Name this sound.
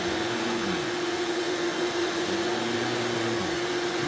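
vacuum cleaner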